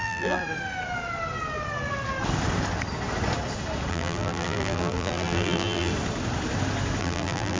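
Fire engine siren holding one steady note, then sliding down in pitch for about two seconds and cutting off. After it, the noise of vehicle engines and crowd voices in the street.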